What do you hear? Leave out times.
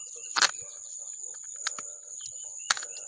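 Scattered sharp clicks and knocks of small metal bolts and PVC pipe parts being handled and fitted together.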